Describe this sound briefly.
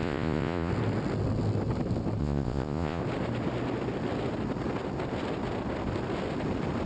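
Roller coaster train running fast on steel track: a steady rumble of wheels on the rails with a low hum, under wind buffeting the front-mounted microphone.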